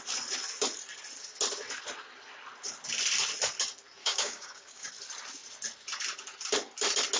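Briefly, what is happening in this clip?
Many marbles rolling down a plastic GraviTrax marble-run tower and its rails, clicking and clattering against the track pieces and against each other in a long run of rattling bursts.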